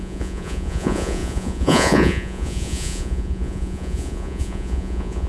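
A person coughs, a short burst of two coughs about two seconds in, over a steady low hum in the room.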